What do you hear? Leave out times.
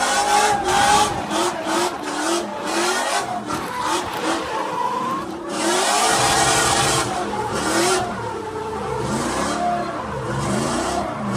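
Drift car's engine revving up and dropping back over and over, with tyres squealing and skidding through the slides, heard from inside the car.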